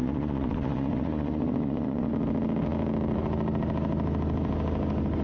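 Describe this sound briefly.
Peterbilt semi-truck's diesel engine and exhaust stack running at highway speed, heard close to the stack from outside the cab, with wind and tyre hiss off the wet road.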